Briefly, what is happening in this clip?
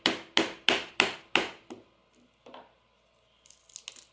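Sharp cracks and knocks as a chisel is struck to split hardened plastic wrap off a cast epoxy-resin-and-wood blank.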